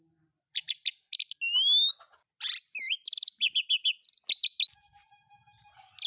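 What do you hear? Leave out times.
Asian pied starling (jalak suren) singing.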